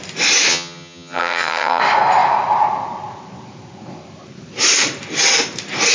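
A woman doing Breath of Joy breathing: three quick, sharp inhales in a row followed by one long, full exhale, and then the same pattern again.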